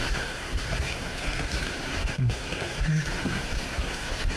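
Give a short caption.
River water rushing and splashing around a kayak's hull in a riffle, with the dip and swish of paddle strokes.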